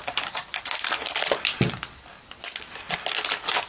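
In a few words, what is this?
crinkling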